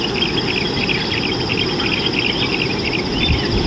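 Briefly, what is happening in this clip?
Outdoor ambience at a watering hole: a low rumble of wind on the microphone with a few soft buffets, a steady high-pitched hum, and small birds chirping now and then.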